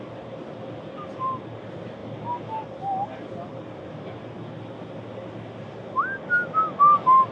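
A person whistling a short tune: a few scattered notes, then near the end a quick upward note followed by a run of descending notes, the loudest part. A steady background hum runs underneath.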